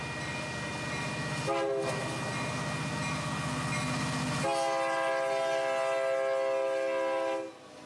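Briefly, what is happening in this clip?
Union Pacific diesel locomotive horn sounding the grade-crossing signal, long, long, short, long, over the steady ringing of the crossing signal bell.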